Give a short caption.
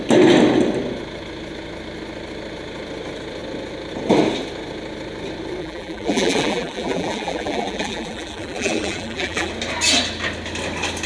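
John Deere 310D backhoe loader's diesel engine running steadily, with loud bangs and rattles of corrugated metal panels being loaded onto its front bucket.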